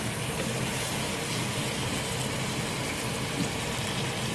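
Chopped vegetables (okra, garden eggs, tomato, garlic and carrots) frying in a pot with a steady sizzle.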